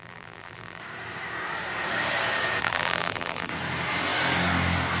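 Engine of a passing motor vehicle, growing steadily louder over several seconds.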